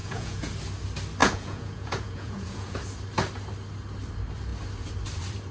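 Three short, sharp knocks, the loudest about a second in, over a low steady hum.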